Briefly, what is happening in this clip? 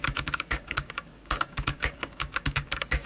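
Fast, continuous typing on a CIY X77 mechanical keyboard with its stock Jixian Brown tactile switches and stock PBT keycaps: a dense, rapid run of key clacks broken by a few brief pauses.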